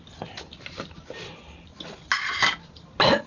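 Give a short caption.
Tableware clatter and eating.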